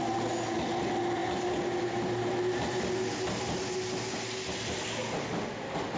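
Meitetsu 3500-series electric commuter train moving out along the platform, its traction motors giving a steady whine over wheel rumble and clatter. The whine fades about five seconds in.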